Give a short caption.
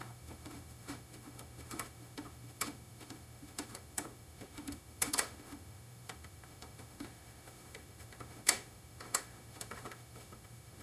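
Irregular small clicks and metal taps from a hand working at the old graphics card's mounting bracket inside a 2008 Mac Pro tower, with a few sharper clicks standing out, over a low steady hum.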